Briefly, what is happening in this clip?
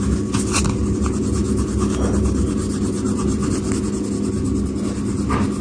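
Coloured pencil shading on paper, soft scratchy strokes, over a steady low hum.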